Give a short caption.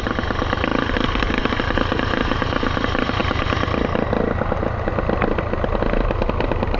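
Small off-road engine of a three-wheeled ATV running steadily as it is ridden along a dirt track.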